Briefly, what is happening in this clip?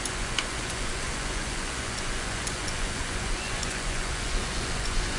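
A few faint, irregular computer mouse clicks over a low, steady background hiss.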